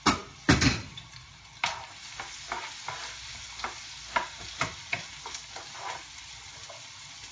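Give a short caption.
Chopped garlic and onion sizzling in hot olive oil in a frying pan, steady throughout. A spatula stirs them.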